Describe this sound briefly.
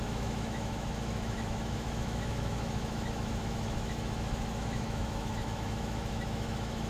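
Steady mechanical hum from a running machine.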